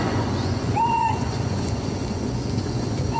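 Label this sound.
monkey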